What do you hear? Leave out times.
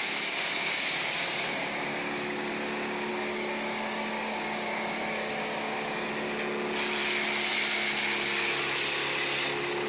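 Vermeer BC1000 wood chipper running steadily while branches are fed in, the chipper grinding through them in spells with a louder rushing hiss each time a bundle goes through.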